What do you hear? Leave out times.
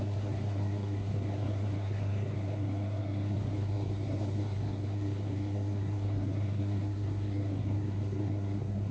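Tracked stump grinder's engine running steadily.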